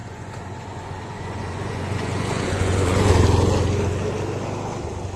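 A road vehicle passing by: its engine and tyre noise build up, are loudest about three seconds in, then fade away.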